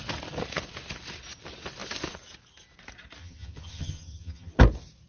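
Rustling and clicking handling noise as a phone camera is moved about in the dark, then one loud thump near the end.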